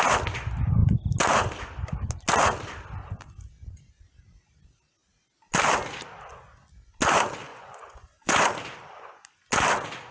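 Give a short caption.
Smith & Wesson M&P 15-22 semi-automatic rifle firing .22 LR Remington Golden Bullet rounds.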